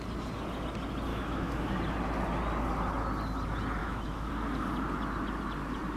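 Horse-drawn carriage on the move: a steady noise of wheels and hooves on grass and sand that swells about two and a half seconds in and eases off, with wind rumbling on the microphone.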